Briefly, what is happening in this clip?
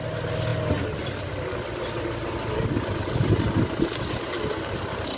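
A Massey Ferguson 3085 tractor's diesel engine running steadily under load as it pulls a disc harrow through corn stubble.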